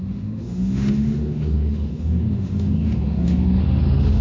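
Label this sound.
vehicle engine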